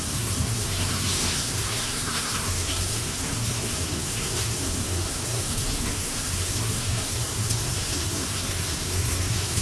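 Fish pieces sizzling steadily in hot oil and spice paste in a pan, a hiss with light scattered crackle.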